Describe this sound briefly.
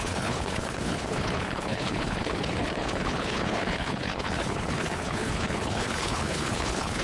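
Camera drone in flight.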